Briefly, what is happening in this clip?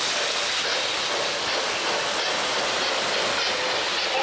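O-gauge model trains running on three-rail track: a steady rolling noise with hiss.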